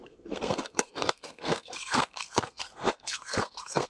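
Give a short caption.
A person biting and chewing a lump of ice soaked in passion fruit juice, close to a clip-on microphone.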